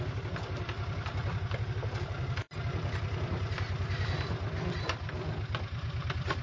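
Small gasoline engine of a hydraulic log splitter running at a steady idle, with an even low pulsing; the sound cuts out for an instant about two and a half seconds in.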